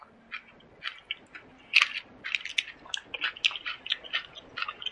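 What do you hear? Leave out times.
Close-miked eating of pani puri: hollow, crisp fried puri shells crunching and cracking in the mouth, with wet chewing of the water-filled puris, in irregular bursts.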